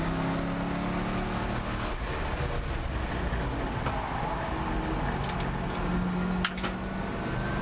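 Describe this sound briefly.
Race car engine heard from inside the cockpit at speed on track. The engine note rises in repeated pulls and drops back as the car brakes and shifts, over steady loud wind and road noise.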